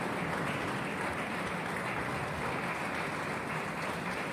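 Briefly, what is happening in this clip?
A hall audience applauding steadily.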